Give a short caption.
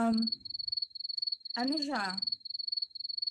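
A cricket chirping.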